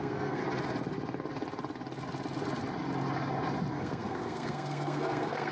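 AH-64 Apache attack helicopter flying overhead, its rotors chopping fast and evenly as it banks through turns. A steady low drone joins the chopping over the second half.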